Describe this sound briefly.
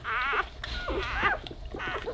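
Newborn Weimaraner puppies squeaking and crying: many short, high, rising-and-falling squeals one after another.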